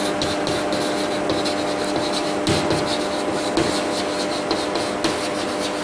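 Chalk writing on a blackboard: a run of short strokes and taps, with a couple of sharper taps about two and a half and three and a half seconds in. A faint steady hum lies underneath.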